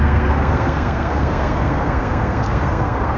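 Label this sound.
jet engine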